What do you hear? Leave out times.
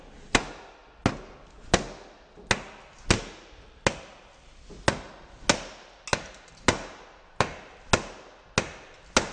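Hammer blows on a door frame that sags and rubs the door, knocking it back into line.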